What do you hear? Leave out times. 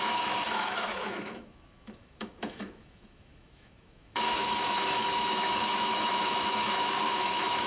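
A variable-frequency-drive metal lathe running with a steady high whine.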